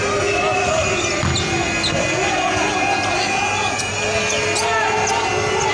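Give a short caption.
Futsal ball being kicked and bouncing on a hard indoor court, sharp knocks throughout, under the steady, repeating calls of voices in a large arena.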